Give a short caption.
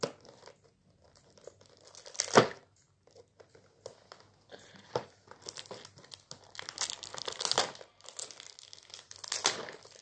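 Packaging of a box of chocolates being torn open and crinkled by hand, in irregular bursts with short pauses between them.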